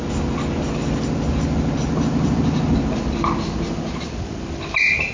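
Felt-tip marker writing on a whiteboard: faint, quick strokes, with one brief louder stroke near the end.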